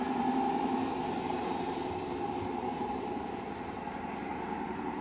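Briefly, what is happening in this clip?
Radio-controlled model trucks running, with a steady diesel-truck engine note from their sound modules.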